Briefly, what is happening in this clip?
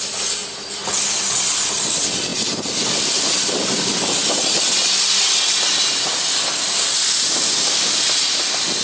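Freight train passing close by.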